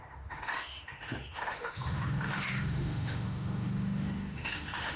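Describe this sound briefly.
Scissors snipping through paper in a run of short cuts.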